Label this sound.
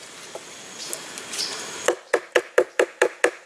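stick pounding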